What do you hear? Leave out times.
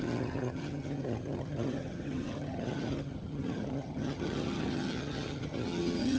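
Kawasaki KMX125 two-stroke single-cylinder engine, fitted with a VForce 3 reed valve, revving up and down over and over while riding a rough dirt trail, its pitch rising and falling with each throttle opening and gear change.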